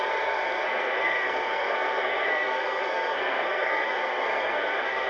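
CB radio receiver hissing with static from a keyed-up signal that carries no speech, a steady tone running through it and a short high beep about every second and a half.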